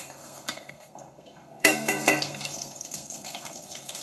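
Mustard seeds crackling and popping in hot oil in a kadai as they are tempered, the crackle thickening about two seconds in. A metal utensil clanks and rings briefly at the same point.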